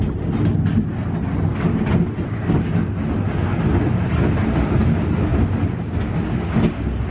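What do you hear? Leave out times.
Roller coaster train running along its steel track.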